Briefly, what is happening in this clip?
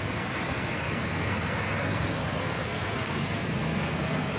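Steady rushing noise of rain and running floodwater, with a vehicle driving through the flooded road.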